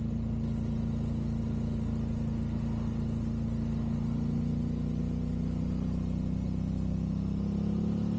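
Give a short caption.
Aprilia RS660's parallel-twin engine through a low-mounted Mivv Delta Race exhaust, heard from the rider's seat while cruising at steady revs.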